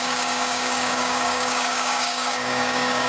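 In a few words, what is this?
metal lathe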